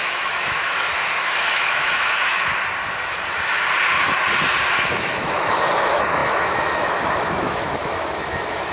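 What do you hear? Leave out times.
Boeing 757's twin jet engines running at taxi power as the airliner turns and taxis, a steady rushing that swells and eases a few times.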